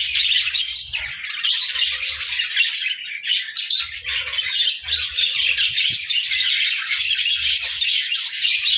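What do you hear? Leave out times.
A flock of budgerigars chattering continuously: many overlapping chirps and warbles with no pause.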